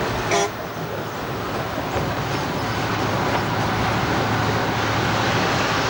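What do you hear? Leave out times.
Diesel lorry engine heard from inside the cab, pulling steadily with its pitch slowly rising.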